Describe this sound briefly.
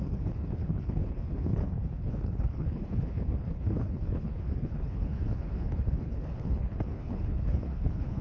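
Wind buffeting the microphone of a camera on a motorcycle riding at road speed: a steady, low rumbling rush.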